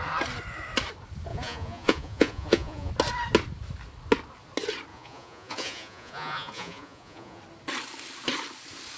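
A metal spatula clanks and scrapes against a wok as cooked rice is stir-fried. A run of sharp knocks comes in the first half, then the knocks grow sparser.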